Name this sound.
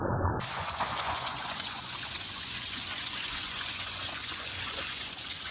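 water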